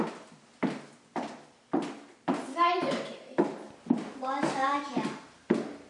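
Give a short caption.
Indistinct talking, with high-heeled shoes clacking in a regular walking rhythm on a hardwood floor.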